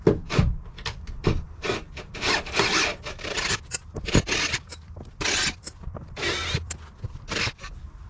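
Hands and tools working at a van's window frame: sharp clicks and taps and several short scraping, rubbing bursts, as the frame's screws are being removed.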